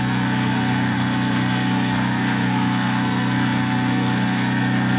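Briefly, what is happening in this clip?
Engine-driven welder running steadily.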